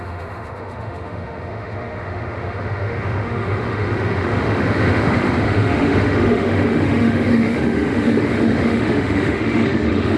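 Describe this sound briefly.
Electric-hauled container freight train passing on the rails.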